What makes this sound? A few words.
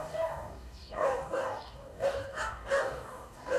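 dog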